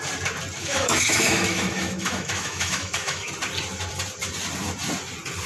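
Handwashing a wire table-fan guard at a kitchen sink: light scrubbing and clicking of the wire mesh, broken about half a second in by a short, louder low coo-like voiced sound with a hiss.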